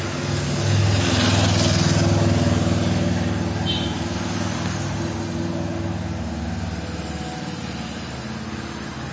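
A motor vehicle's engine running, swelling louder about a second in, then slowly fading away.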